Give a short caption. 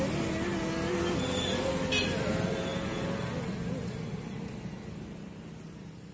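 Motor vehicle engine running steadily.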